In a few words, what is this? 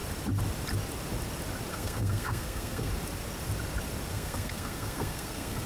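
boat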